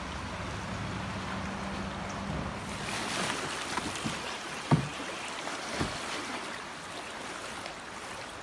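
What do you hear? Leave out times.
Moving creek water and rushing air around a kayak on a high, muddy stream, with a few sharp knocks.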